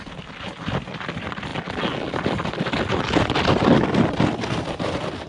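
Someone sliding fast down a wet, slushy slope: a rushing, crackling scrape that builds to its loudest about three to four seconds in and stops abruptly at the end.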